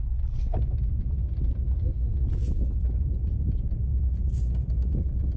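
Steady low rumble of a fishing boat's engine, mixed with wind on the microphone, and a brief hiss about every two seconds.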